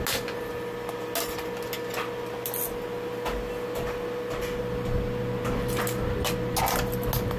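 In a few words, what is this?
handling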